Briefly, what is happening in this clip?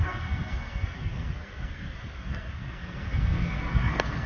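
Uneven low rumble of wind buffeting the microphone outdoors, with a few faint, brief high chirps and small clicks scattered through it.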